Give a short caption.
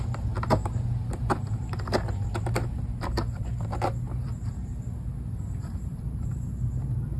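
A cat working at a corrugated cardboard scratcher dusted with catnip.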